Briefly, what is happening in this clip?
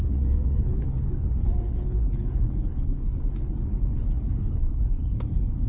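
Car driving at road speed, heard from inside the cabin: a steady low rumble of tyres and engine.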